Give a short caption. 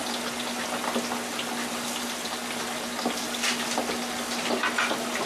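French fries sizzling in hot olive oil in an electric deep fryer: a steady frying hiss with occasional sharp clicks, over a steady low hum.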